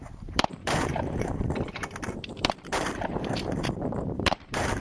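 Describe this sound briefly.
Semi-automatic handgun fire from more than one shooter.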